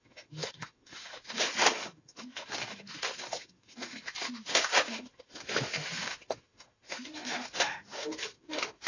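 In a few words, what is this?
card pack wrapper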